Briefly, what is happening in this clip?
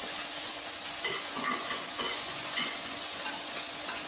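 Mustard and cumin seeds crackling in hot oil in a nonstick pan.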